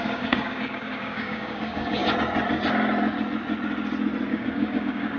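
Ski-Doo Formula Z snowmobile's two-stroke engine running at a steady idle, with a couple of brief clicks.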